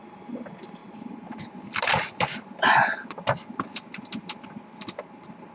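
Hot oil spitting and popping in a lidded frying pan as scattered sharp crackles, with a couple of louder clattering knocks about one and a half and two and a half seconds in.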